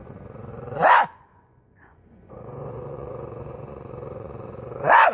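A small dog growls steadily, then gives one sharp bark about a second in. After a short pause it growls again and barks once more near the end.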